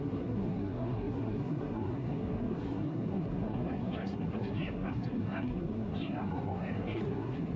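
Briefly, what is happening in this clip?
Steady low rumble of an Airbus A330-300 cabin in cruise: engine and airflow noise, its tone shifting slightly a few times.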